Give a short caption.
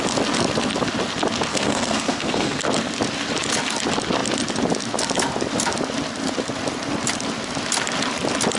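Mountain bike riding noise: tyres and frame rattling over a dirt and gravel track, with wind buffeting the microphone.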